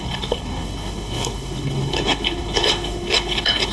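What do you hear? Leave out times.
Close-miked chewing of food.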